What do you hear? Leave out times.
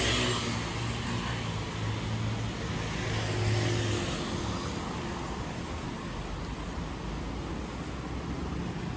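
City street traffic: a steady rumble of engines and tyres, with several vehicles passing close by, one after another.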